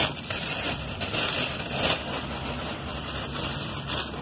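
Soft rustling and crinkling of product packaging being handled, in a few short bursts.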